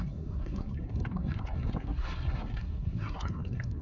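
Choppy river water lapping and splashing right at the microphone, over a steady rumble of wind on the mic.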